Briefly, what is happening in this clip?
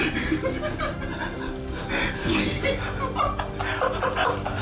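Two men sitting in an ice-cold bath laughing and groaning through the pain of the cold, in short uneven outbursts.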